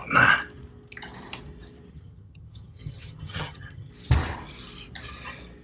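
Sea-Doo Spark engine being turned over by hand on the bench: a string of short, irregular knocks and scrapes, the loudest a dull thump about four and a half seconds in.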